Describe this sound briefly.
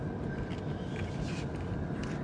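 Steady road noise inside a moving car: the engine and tyres running at an even pace.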